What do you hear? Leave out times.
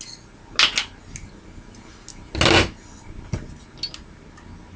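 A few sharp clicks and knocks of hard objects being handled on a tabletop.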